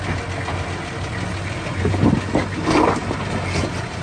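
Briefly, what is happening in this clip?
Four-wheel-drive vehicle driving slowly over a rough, rutted dirt track: a steady low engine rumble with a few sharp knocks and jolts from the bumps.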